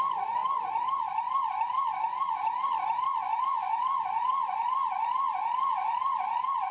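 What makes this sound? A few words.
ambulance siren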